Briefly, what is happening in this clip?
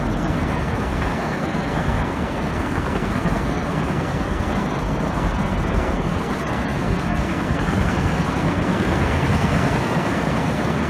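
Container freight train passing on electrified main line.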